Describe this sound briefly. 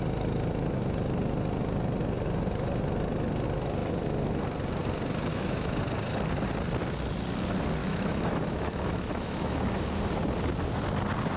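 Racing go-kart engine running hard, heard from the driver's seat, with other karts' engines close around it.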